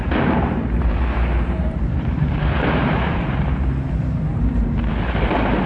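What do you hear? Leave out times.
A large fireworks display going off in rapid succession: a continuous rumble of bangs and crackling.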